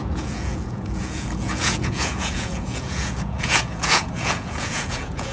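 Metal spoon scraping and stirring a thick seasoning paste with grains of sugar and salt in a bowl: a run of short rasping strokes, loudest about three and a half seconds in.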